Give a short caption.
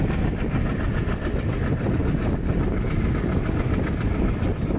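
Express passenger train running at speed, heard from aboard: the steady, loud rumble of the coach's wheels on the track.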